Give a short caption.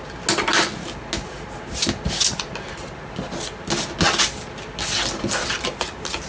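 Cardstock pieces being handled on a cutting mat, with several short rasping strokes of an adhesive tape runner as a paper image piece is given adhesive and stuck down.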